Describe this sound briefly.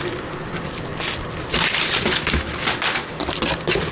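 Packing paper and plastic wrapping crinkling and rustling in irregular bursts, with sharp crackles, as hands dig through a cardboard shipping box and lift out plastic-wrapped items.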